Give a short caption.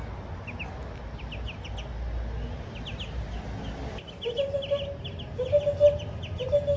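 A group of ducklings peeping, a quick scatter of short high peeps.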